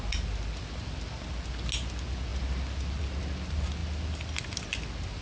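A few faint, sharp metallic clicks as an antique pocket watch's hinged case is handled and opened, the loudest about two seconds in, over a low steady hum.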